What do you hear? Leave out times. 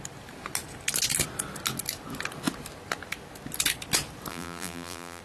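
A replacement ink cartridge's plastic bag being handled and opened: scattered short crinkles and clicks.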